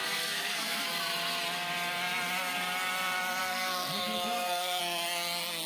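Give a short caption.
Radio-controlled racing boats running at full speed on the water, their engines giving a steady, high buzz that shifts in pitch as they pass.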